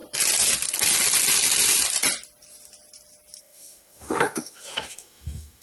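Workbench handling sounds during soldering work: a sharp click at the start, then about two seconds of crinkling, scraping noise, then a few soft knocks and taps.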